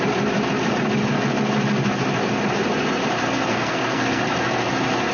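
Metal lathe running with its chuck spinning: a steady machine hum and whine that holds level throughout.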